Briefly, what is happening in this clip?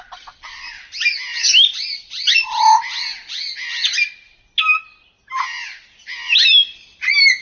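A steady high insect drone over a faint hiss.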